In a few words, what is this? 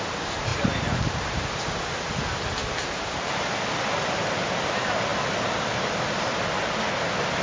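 surf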